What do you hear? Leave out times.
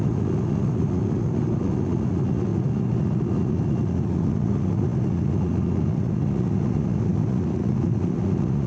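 Steady cabin drone of an ATR 42-600 turboprop in flight, heard from inside the cabin beside the propeller: its Pratt & Whitney PW127 engines and propellers give a loud, even low hum with a faint high whine above it.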